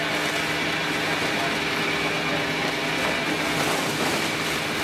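EPS hot melting machine running steadily while it extrudes molten polystyrene foam: an even machine hum with several constant tones held throughout.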